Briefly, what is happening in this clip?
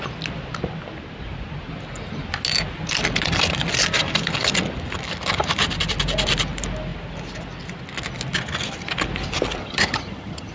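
Sandpaper scratching against the plastic back of a Xoss G bike computer in short, irregular spells of strokes. The back is being sanded again so the new mount's glue will grip.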